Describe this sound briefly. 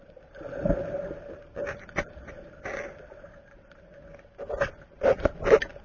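Underwater sound through an action camera's waterproof housing: muffled swishing and surging of water with scattered clicks and knocks over a steady hum.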